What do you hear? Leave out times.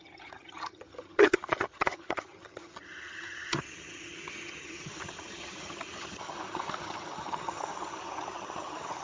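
Metal clicks and scraping as a backpacking canister stove is screwed onto its gas canister.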